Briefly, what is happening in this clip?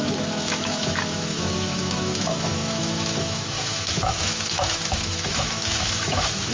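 Sliced red onions sizzling in hot oil in a nonstick frying pan, the sizzle starting suddenly as they drop in, with a wooden spatula stirring them and knocking against the pan now and then.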